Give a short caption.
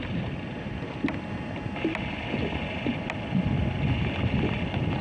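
Wind rumbling on the microphone over the sound of lake water, with four sharp clicks spread through it.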